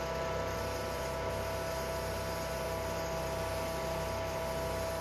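Wall-mounted extractor fan running steadily: an even air rush with a steady hum and whine, joined by the hiss of an acrylic spray-paint can being sprayed onto a 3D-printed aileron.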